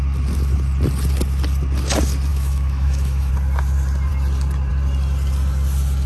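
Cherry-tree leaves and branches rustling as cherries are picked by hand, with a few sharp snaps and clicks in the first half, the loudest about one and a half seconds in, over a steady low rumble.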